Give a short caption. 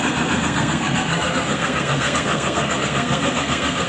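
Lonking single-drum road roller's diesel engine running steadily as the machine drives and turns.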